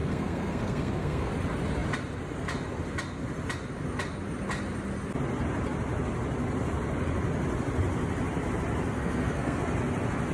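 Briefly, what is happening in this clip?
Steady mechanical rumble of a concrete mixer running.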